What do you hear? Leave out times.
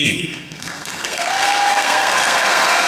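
Large indoor audience applauding.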